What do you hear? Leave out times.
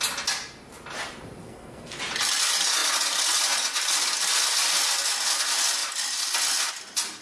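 Steel chain of a hand-operated chain hoist clinking and rattling as the hand chain is pulled to move a heavy lathe tailstock.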